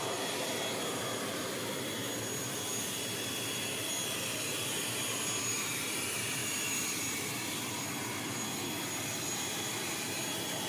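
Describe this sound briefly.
Aircraft turbine engine running on the apron near a parked turboprop airliner: a loud, steady rushing noise with a thin, high, steady whine over it.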